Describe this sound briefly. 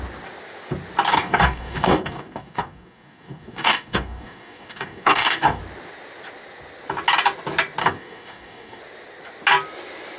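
Irregular runs of metallic clicks and clanks from a socket ratchet and spanner turning a threaded-rod bearing puller, pulling new bearings into the swingarm pivot, with steel spacers clinking on the rod, broken by short pauses.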